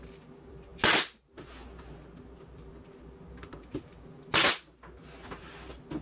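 DeWalt pneumatic finish nailer firing twice, about three and a half seconds apart, driving nails into wooden door trim: each a sharp crack with a short hiss of exhaust air.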